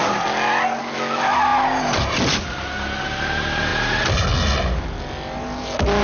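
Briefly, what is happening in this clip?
V8 muscle car engine, a Plymouth Road Runner, revving hard and accelerating again and again, with tyres squealing and skidding. The pitch rises and falls with each gear and throttle change, and the sound cuts off abruptly several times.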